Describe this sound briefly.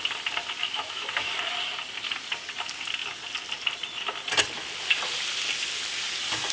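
Battered chicken pieces deep-frying in hot oil in a steel wok, a steady fizzing sizzle, with a metal skimmer clinking against the wok a few times.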